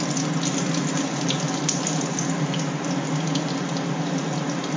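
Breadcrumb-coated whiting goujons shallow-frying in oil in a frying pan: a steady sizzle with scattered small crackles.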